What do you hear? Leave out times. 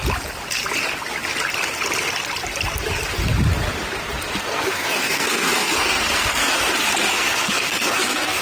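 Shallow seawater in a rock pool splashing and trickling as an eel is grabbed and lifted with long tongs.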